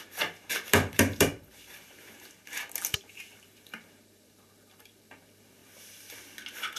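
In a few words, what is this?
shoes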